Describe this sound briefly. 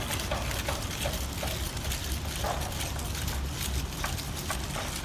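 Steady outdoor noise with a low rumble, typical of wind buffeting a phone microphone, with a few faint soft taps of footsteps.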